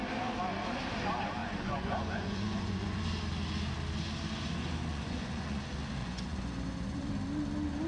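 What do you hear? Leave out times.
Several single-seater autograss buggies racing on a dirt track, their engines revving up and down continuously as they lap and overlap one another.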